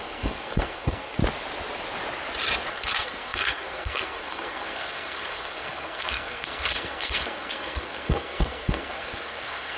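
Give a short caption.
Irregular soft thuds, scrapes and rustles as soil and turf are pushed back into a small dug hole in a lawn and pressed down by hand, with a spade being handled.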